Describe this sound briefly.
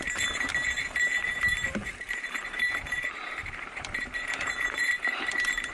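A small bell jingling steadily and unevenly on a mountain bike riding over a rocky dirt trail. Gusts of low rumble from wind and trail jolts come and go beneath it.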